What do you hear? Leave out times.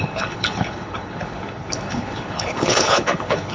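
A person eating soup with a wooden spoon close to the microphone: faint chewing and mouth sounds, with scattered light clicks of the spoon against the bowl and a few short louder swells.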